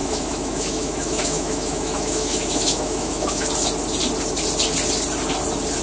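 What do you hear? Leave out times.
Shower running: a steady spray of water with scattered small ticks and splashes of drops.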